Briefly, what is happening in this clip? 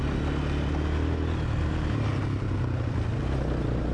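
Sport quad (ATV) engine running under way.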